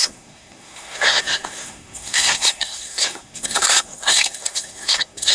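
Stones and a metal bowl being shifted around a small wood fire on sand: a sharp click near the start, then a string of short, irregular scrapes and knocks.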